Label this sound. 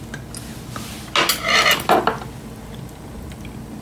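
dishes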